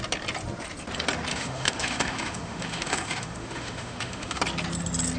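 Coins clinking as they are fed one after another into a drink vending machine's coin slot: a scatter of short, sharp metallic clicks. A low, steady hum runs underneath.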